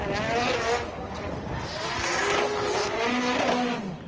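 Drift car's engine revving hard, its pitch swinging up and down, with tyres squealing in a long slide. The sound fades near the end.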